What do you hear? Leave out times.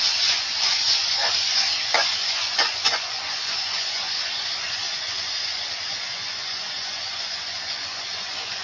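Beef sizzling in a nonstick frying pan, stirred with a metal spatula that clicks and scrapes against the pan.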